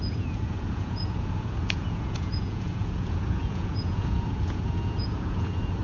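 Steady low outdoor rumble, with faint short high chirps about once a second.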